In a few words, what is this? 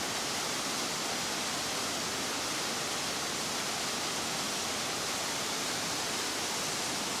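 stream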